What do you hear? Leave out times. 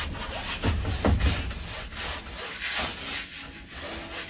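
A wide flat paintbrush scrubbing paint onto stretched canvas in repeated back-and-forth strokes, a dry scratchy rubbing.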